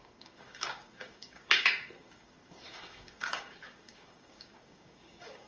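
Handheld dog-training clicker clicked a few times, the loudest a quick double click about one and a half seconds in. Each click marks the moment the dog lowers her head.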